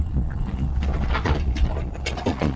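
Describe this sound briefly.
Irregular splashes and knocks as a small gummy shark thrashes at the surface and is hauled out of the water beside the boat, over a steady low rumble.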